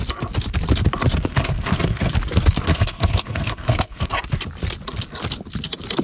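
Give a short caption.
Hooves of a string of pack mules clopping and clattering on a stony dirt trail as they walk close past, a dense irregular run of hoof strikes.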